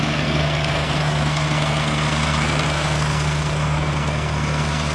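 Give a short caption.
Petrol plate compactor (whacker) running steadily as it compacts a bed of sharp sand, a loud, even engine drone with a low vibrating hum.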